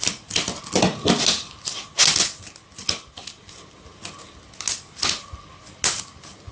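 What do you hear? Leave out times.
Fingers pressing, poking and flattening thick metallic slime, giving many sharp, irregular clicks and pops.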